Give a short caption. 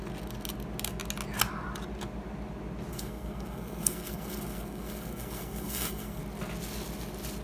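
Plastic food packaging and cling film being handled on a desk: scattered small clicks, taps and crinkles.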